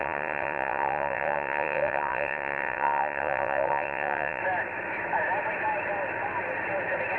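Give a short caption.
A distant station's voice received over an 11-metre CB radio, thin and cut off in the treble, riding on steady static hiss, the words hard to make out.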